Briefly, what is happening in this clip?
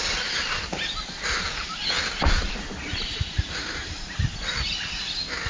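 Mountain bike rolling down a dry, stony dirt trail, its tyres crunching faintly over loose dirt and stones.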